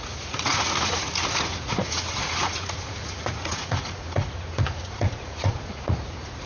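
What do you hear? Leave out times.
Footsteps on a leaf-strewn dirt path and rustling of brush: a few sharp steps early, a quiet stretch.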